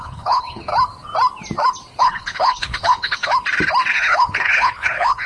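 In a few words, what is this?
waterhen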